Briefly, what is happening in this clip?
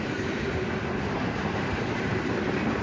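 CSX freight train passing without sounding its horn.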